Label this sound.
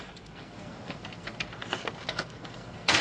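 motorcycle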